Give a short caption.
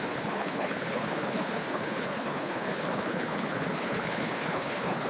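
Flash-flood creek water rushing across a flooded street in a fast torrent, a steady unbroken rush.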